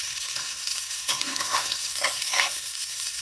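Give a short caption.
Egg-and-Parmesan-coated chicken breasts sizzling in butter and olive oil in a cast-iron skillet, with clinks and scrapes of metal tongs and a slotted spatula turning and lifting them.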